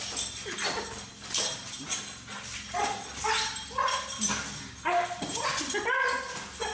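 A dog whining and yipping: a run of short, high-pitched cries that come faster and louder in the second half.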